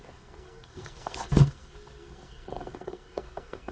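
A single dull thump about one and a half seconds in, a cardboard trading-card hobby box being set down on a table, followed by faint rustling and light taps of hands handling the box.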